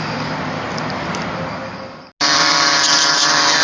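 A faint hiss fades out. Then, after a cut a little past halfway, comes the steady buzz of a quadcopter's electric motors and propellers hovering in loiter mode, a stack of even tones over a whooshing wash.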